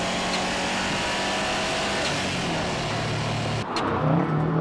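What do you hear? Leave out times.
Subaru WRX STI hatchback's turbocharged flat-four engine and exhaust running hard as the car is driven at speed.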